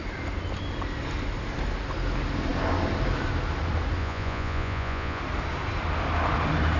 "Coucher de soleil au parc Valentino, rive droite du Pô, deux mois après, aux temps du COVID19": soundwalk
Chapter LXXXI of Ascolto il tuo cuore, città. I listen to your heart, city
Tuesday, May 19th 2020. San Salvario district Turin, to Valentino, walking on the right side of Po river and back, two months after I made the same path (March 19), seventy days after (but day sixteen of Phase II and day 2 of Phase IIB) of emergency disposition due to the epidemic of COVID19.
Start at 8:36 p.m. end at 9:25 p.m. duration of recording 48’41”. Local sunset time 08:55 p.m.
The entire path is associated with a synchronized GPS track recorded in the (kmz, kml, gpx) files downloadable here:
19 May 2020, 20:36